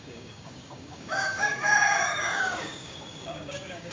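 A rooster crowing once, a single drawn-out call that starts about a second in, lasts about a second and a half and drops slightly in pitch as it ends.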